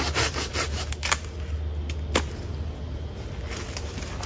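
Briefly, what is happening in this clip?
Hand saw cutting through a dead branch in runs of quick back-and-forth rasping strokes.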